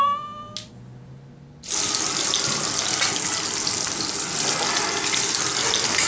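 A high, wavering wail lasting about a second, then, from about one and a half seconds in, eggs and bacon sizzling in a frying pan, with an occasional pop.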